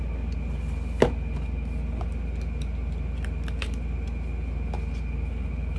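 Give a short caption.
Scattered small clicks and taps of plastic makeup packaging being handled.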